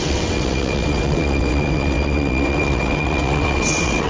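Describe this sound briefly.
Metro train moving at a station platform.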